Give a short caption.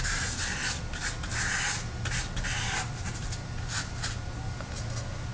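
Paintbrush laying acrylic paint onto smooth hot-press watercolour paper: a series of faint, soft, irregular brushing swishes over a steady low hum.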